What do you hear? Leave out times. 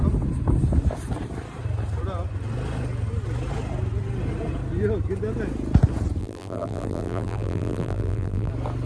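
Engine of a small ride-on vehicle running steadily under load over a rough track, its low note rising and falling with the throttle.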